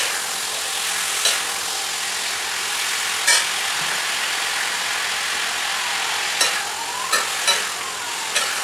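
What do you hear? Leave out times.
Cut green beans and other vegetables hitting hot oil in a metal kadai.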